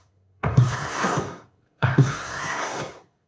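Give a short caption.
Hand smoothing plane with a freshly waxed sole shaving a wooden board.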